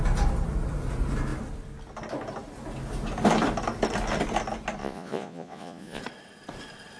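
A low rumble fades over the first two seconds as elevator doors slide open. About three and a half seconds in, a cleaning cart loaded with mops and a bucket rattles and clatters as it rolls out of the elevator, followed by scattered clicks and knocks.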